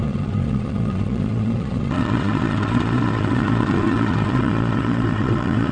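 White Whale electric oven running at 200 °C: a steady motor hum over a low drone, which turns brighter and a little louder about two seconds in.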